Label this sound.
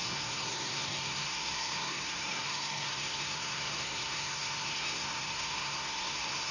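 power saw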